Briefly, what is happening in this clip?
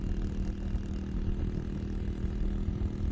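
Motorcycle engine running at a steady speed while riding, its pitch holding even, with wind rumbling on the microphone.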